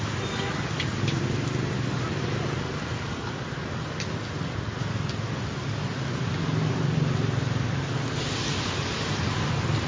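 Steady low rumble of a busy street-side food stall with its gas burners lit. A few light metal clicks come through, and a brief hiss comes about eight seconds in.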